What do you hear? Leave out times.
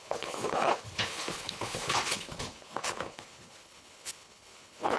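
Young Irish terrier puppy playing, with short bursts of yapping and scuffling against a sofa.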